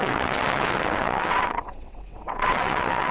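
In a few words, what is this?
wind noise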